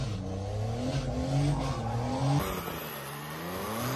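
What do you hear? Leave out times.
Van engine revving up and down over and over during a burnout, its tires spinning and squealing in thick smoke.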